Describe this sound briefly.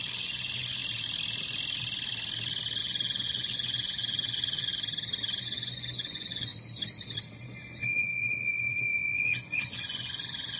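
Stainless steel stovetop whistling kettle whistling steadily at the boil: a high whistle over a rough hiss, which sounds weird because part of the kettle has broken.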